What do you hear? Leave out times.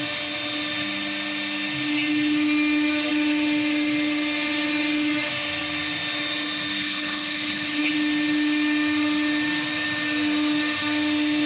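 A 1325 CNC router's spindle running at speed while its bit routes grooves into a wooden door panel. It makes a steady whine with cutting noise, swelling louder several times as the bit moves along the pattern.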